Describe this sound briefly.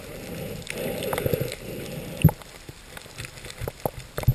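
Underwater sound picked up through a waterproof camera housing: many scattered sharp clicks and knocks, with a few short swells of water noise.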